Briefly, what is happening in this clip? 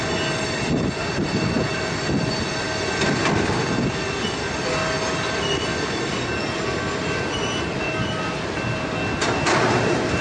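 Steel wheels of a slow-moving train of loaded rail flatcars rolling past, rumbling, with thin steady squealing tones from the wheels.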